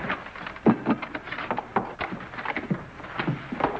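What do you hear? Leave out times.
Irregular knocks and thumps of footsteps and a wooden love seat being bumped about as two men carry it across a porch and in through a door.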